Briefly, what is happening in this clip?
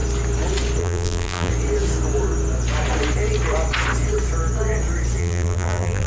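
A cardboard blaster box of baseball cards being handled and opened, with its foil packs set down: scattered sharp clicks, taps and crinkles, over a low steady hum.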